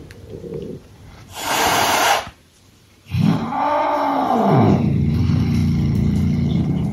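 A cat hisses for about a second, then, after a short pause, yowls with a pitch that rises and falls and runs into a low, steady growl: hostile warning sounds at another cat.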